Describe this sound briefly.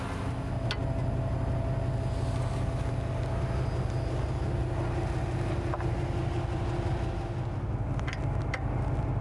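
Steady motor-vehicle noise.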